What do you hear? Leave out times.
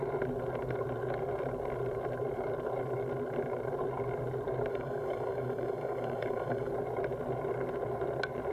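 Road bicycle rolling slowly uphill on asphalt: a steady, muffled rumble of tyres and frame carried up through the handlebar-mounted camera.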